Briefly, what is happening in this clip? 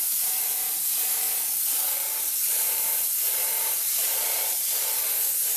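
Wagner Control Pro 250M airless paint sprayer's gun spraying paint.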